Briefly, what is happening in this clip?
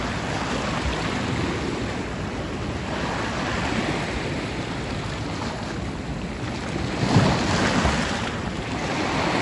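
Ocean waves breaking and washing onto the beach.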